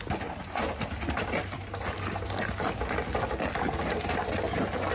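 Hand truck loaded with a steel well pressure tank rolling over a gritty asphalt driveway, its wheels crunching and the load rattling in irregular clicks and knocks.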